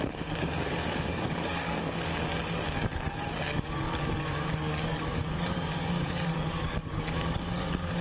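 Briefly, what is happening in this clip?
Electric motors and propellers of an RC quadcopter, heard from its own onboard camera: a loud, steady whir mixed with a rushing noise.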